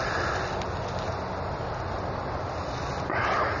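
Steady soft hiss of outdoor background noise with no distinct events, and a short sharp noise near the end.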